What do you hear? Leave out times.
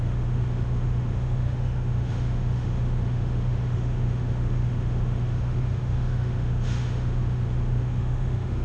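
Semi-truck's diesel engine running with a steady low drone, heard from inside the cab, with a few faint short clicks and hisses.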